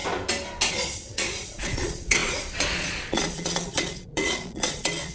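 Flat metal spatula scraping and stirring dry moong dal around a metal kadai, the dry lentils rattling across the bare pan in repeated strokes about twice a second. The dal is being dry-roasted without oil.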